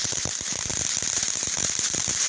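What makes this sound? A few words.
firework fountain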